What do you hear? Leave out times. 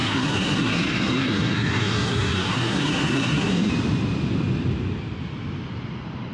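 Jet airliner passing low on its landing approach.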